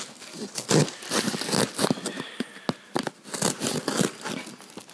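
Knife sawing and cutting through a box: irregular scrapes, crunches and tearing, with a few sharp knocks. The loudest comes about a second in.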